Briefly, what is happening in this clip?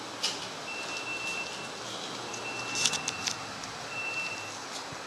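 Rustling and clicking from the phone being handled, over a steady hiss.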